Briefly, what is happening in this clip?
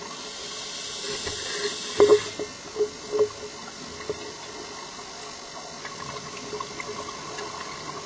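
Underwater audio of a scuba diver.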